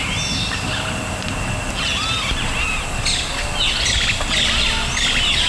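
Tropical rainforest ambience: many birds calling with short, curving chirps and whistles over a low background rumble, with a steady high tone running through about the first half.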